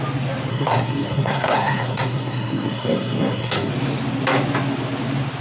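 Spoons and cutlery clinking against plates and a steel cooking pot as food is served and eaten: about five sharp, separate clinks spread over a few seconds.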